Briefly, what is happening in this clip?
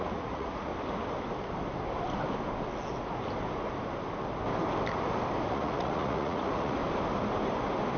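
Mountain stream rushing over gravel and rocks.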